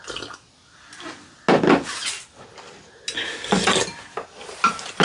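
Wooden spoons knocking and scraping against ceramic soup bowls in a handful of short, sharp clinks, with sips of hot soup from the spoon; the sharpest clink comes near the end.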